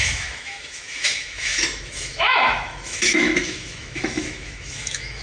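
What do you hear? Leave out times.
Dishes and metal utensils clinking and knocking in short, scattered strikes, with a few brief bits of voice.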